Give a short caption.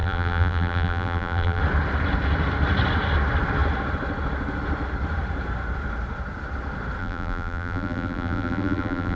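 Honda NC750X DCT motorcycle's parallel-twin engine running while riding, with road and tyre rumble.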